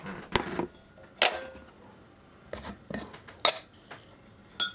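Ceramic cups and a jar clinking and knocking on a table as a hot drink is made: about six sharp knocks, a few of them with a short ring.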